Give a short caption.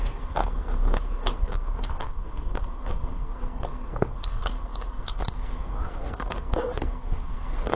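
Close-miked eating of Magnum ice cream bars: irregular bites and chewing, with the crisp chocolate coating cracking and crackling into many small sharp clicks.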